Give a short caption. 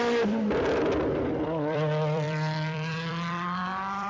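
World Rally Car's turbocharged 1.6-litre four-cylinder engine at full throttle through the gears, pitch climbing and dropping sharply at each gear change. It comes as several short clips joined, with three brief silences between them.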